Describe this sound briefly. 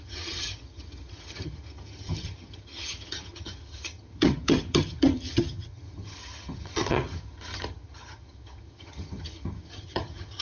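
MDF skirting boards being handled and set in place against the wall and floor: wood rubbing and scraping.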